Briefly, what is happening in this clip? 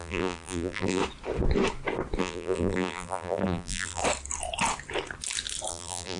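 Biting and chewing an Oreo cream tart.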